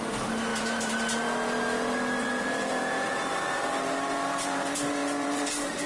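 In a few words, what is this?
car engine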